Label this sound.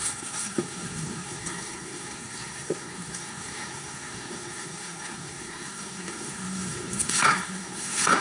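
knife chopping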